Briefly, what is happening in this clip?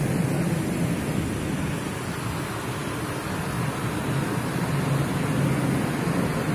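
Freight train of coal-loaded open wagons rolling past close by: a steady rumble of steel wheels on the rails as the tail of the train goes by.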